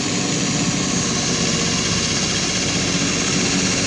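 Handheld electric drill running steadily at constant speed, driving a screw into the sheet-metal casing of an electric heater.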